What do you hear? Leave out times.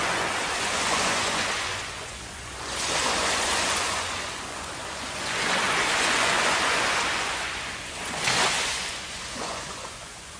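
Ocean waves washing up a sandy beach.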